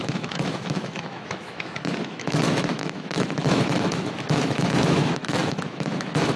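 Fireworks finale: a rapid barrage of shells launching and bursting, many sharp bangs and crackles in quick succession. It grows densest and loudest from about two seconds in.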